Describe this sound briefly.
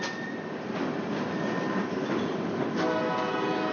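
CSX freight train rolling past.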